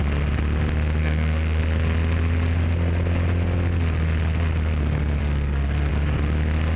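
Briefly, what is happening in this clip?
Honda XR650R's single-cylinder four-stroke engine running while the bike is ridden along the road, heard close up from a camera mounted on the bike.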